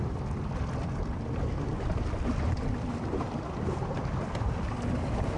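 Wind buffeting the microphone on a small boat in choppy open water, a steady low rumble with the wash of waves against the hull.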